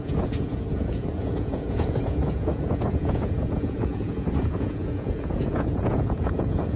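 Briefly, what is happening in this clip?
Passenger train running at speed, heard from a window of the coach: a steady rumble of wheels on the rails with irregular clicks and clacks scattered through it.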